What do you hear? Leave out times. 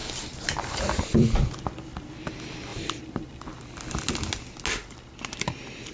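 Plastic shrink wrap being torn and peeled off a Blu-ray case.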